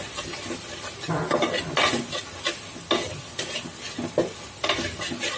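A spatula stirring salt into thick onion-and-masala curry in a metal pot, with irregular scrapes and knocks against the pot over a low sizzle.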